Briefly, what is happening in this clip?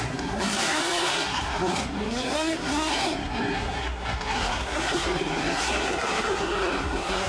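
Drift cars at full throttle, the engine pitch rising and falling continuously as they slide around the course, with tyres squealing and skidding.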